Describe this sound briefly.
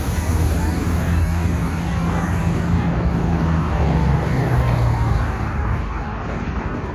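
Road traffic: cars driving across a railroad crossing.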